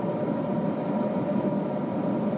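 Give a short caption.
Cabin noise of a Boeing 777-200 in cruise, heard inside the cabin beside the wing: a steady rush of airflow and engine noise with a few steady hums beneath it.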